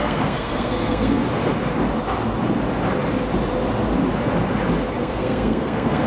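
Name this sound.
light rail train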